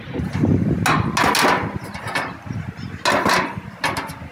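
Metal grill parts clanking and scraping as a cooking grate is set down over the heat shields of a Char-Broil gas grill, with a couple of sharper clanks about a second in and about three seconds in.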